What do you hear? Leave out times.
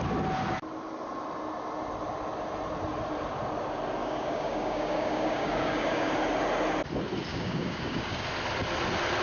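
Diesel trucks driving past one after another, with sudden cuts between the clips: a Scania G-series tractor-trailer.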